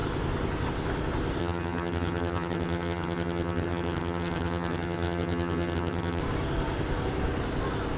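Steady rumbling background noise with a few faint clicks scattered through it.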